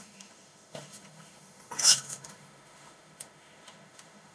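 Steel ladle knocking against steel cookware while serving curry: a faint clink about a second in and a louder, short clatter about two seconds in.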